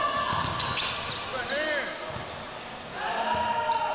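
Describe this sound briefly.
Basketball bouncing on a hardwood gym floor amid sneakers squeaking in short sharp chirps as players cut and stop, with players' voices calling out over the play.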